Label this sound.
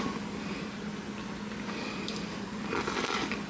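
sipping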